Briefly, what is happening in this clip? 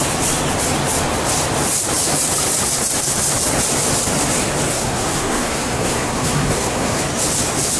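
Bag of citrine crystals shaken close to the microphone.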